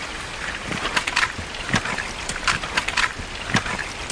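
Hiking boots stepping on loose wet rocks and trekking-pole tips striking the stones, an uneven run of sharp taps and crunches.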